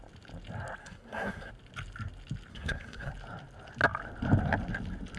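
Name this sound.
speargun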